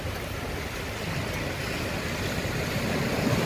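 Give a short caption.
Small sea waves washing against shore rocks, with wind on the microphone.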